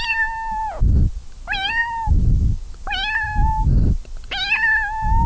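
Domestic cat meowing repeatedly: four fairly high-pitched meows about a second and a half apart, each rising quickly and then held, the fourth the longest. Loud low muffled noise comes between the meows.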